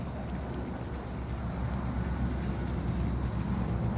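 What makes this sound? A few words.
rumble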